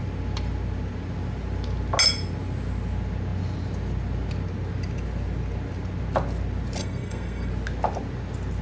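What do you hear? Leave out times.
Sparse metallic clinks and taps of hands, tools and a main bearing cap against the cast-iron crankcase of a McCormick-Deering engine as the cap is taken off.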